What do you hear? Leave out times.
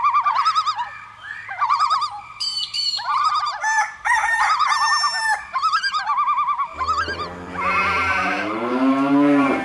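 A loud chorus of animal and bird calls.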